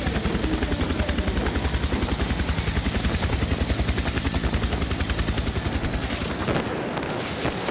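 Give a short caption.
Helicopter rotor noise, a fast, steady chopping, heard from aboard the aircraft carrying the aerial camera.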